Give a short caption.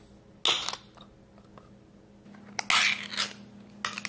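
Handling noises over a steady low hum: faint rustling and crinkling.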